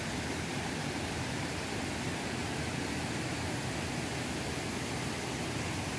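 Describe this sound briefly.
Small waterfall and rocky stream rapids: a steady, even rush of water over rocks.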